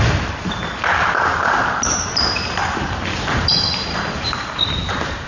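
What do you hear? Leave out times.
Table tennis ball being hit back and forth in doubles rallies: quick sharp clicks of the ball off bats and table, with short high squeaks in between.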